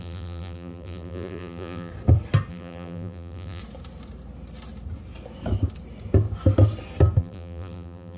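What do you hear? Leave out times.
Dry seasoning rub sprinkled over raw Cornish hen in a stainless steel pan: a faint scattered patter of grains on the meat and metal.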